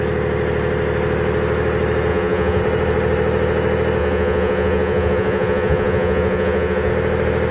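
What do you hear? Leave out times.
Freightliner Unimog FLU-419's diesel engine running.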